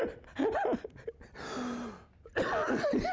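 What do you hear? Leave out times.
Laughter.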